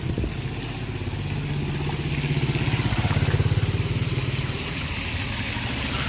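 Suzuki motorcycle riding through shallow floodwater and passing close by. Its engine grows louder to a peak a little past the middle and then eases off, with a hiss of tyres through water over the loudest part.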